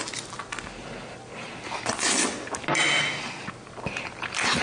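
Close-miked mouth sounds of eating a piece of braised lamb rib: wet sucking and chewing noises in irregular bursts, with a sharp click about three seconds in.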